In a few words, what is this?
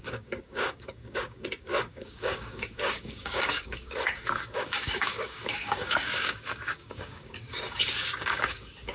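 chewing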